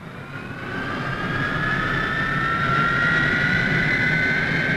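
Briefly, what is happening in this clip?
Hawker Hunter's Rolls-Royce Avon turbojet starting up: a whine that rises slowly and steadily in pitch as the engine spools up, over a rushing noise.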